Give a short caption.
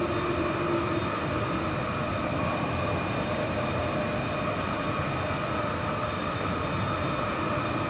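AirTrain JFK car running at speed, heard from inside the car: a steady rumble of wheels on the guideway under a steady high whine from its linear induction motors.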